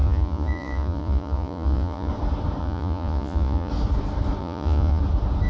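A steady low rumble, with two short high beeps about five seconds apart.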